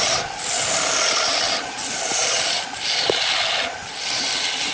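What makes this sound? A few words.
wood lathe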